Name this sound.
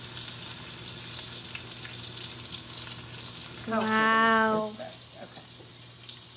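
frying food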